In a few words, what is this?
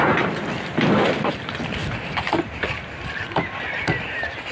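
jerrycan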